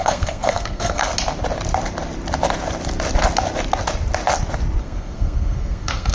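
A spoon stirring dry rolled oats, nuts and seeds in a plastic jar: quick, irregular scraping and rattling clicks that stop about two-thirds of the way through, with a couple of lighter knocks near the end.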